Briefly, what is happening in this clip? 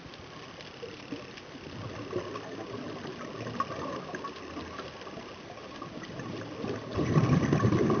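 Scuba breathing heard underwater.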